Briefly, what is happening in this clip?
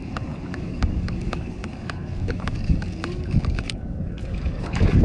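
Water slapping against a plastic fishing kayak on open ocean, with wind on the microphone.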